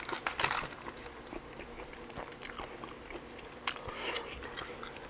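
Close-miked eating of rotisserie chicken: chewing and biting with many small crunchy clicks and crackles.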